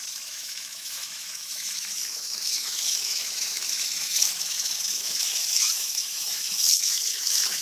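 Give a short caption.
Water from a garden hose splashing into the water over a manatee's snout.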